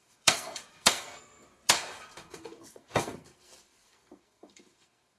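Hammer blows on a bent metal mower-deck tensioner arm to straighten it: four sharp metal strikes over about three seconds, each ringing briefly, followed by a few faint knocks.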